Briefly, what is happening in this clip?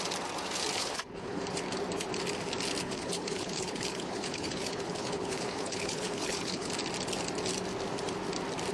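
Steady loud cabin roar of an Airbus A380 in flight, with the crinkle of a plastic snack wrapper being opened by hand.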